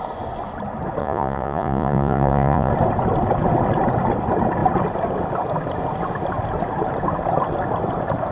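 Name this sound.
underwater bubbles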